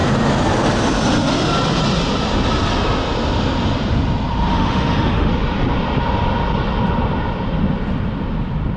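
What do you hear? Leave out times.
Airliner passing close by with its engine whine falling in pitch as it goes past.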